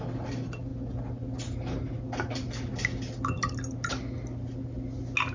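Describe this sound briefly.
Light handling noises of a plastic measuring scoop and small glass jars: scattered clicks, taps and small wet sounds as liquid is scooped and poured.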